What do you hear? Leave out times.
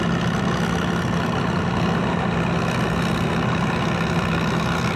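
Antique tractor engines in a tractor pull: one tractor's engine runs hard pulling the weight sled.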